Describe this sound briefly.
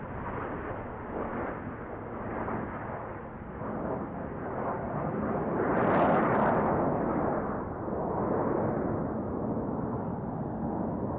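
Canadian Snowbirds' CT-114 Tutor jets flying over in a nine-plane formation, their jet engine noise a continuous rumbling rush that swells and fades.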